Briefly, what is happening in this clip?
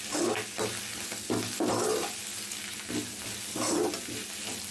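Moringa leaves sautéing in oil in a metal kadai: a steady sizzle.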